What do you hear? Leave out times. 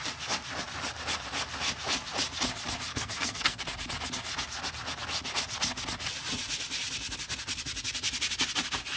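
Bristle brush scrubbing a foamy, soap-lathered shoe insole in quick repeated back-and-forth strokes.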